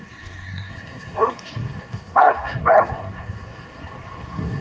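A large dog barking: one softer bark, then two loud barks about half a second apart.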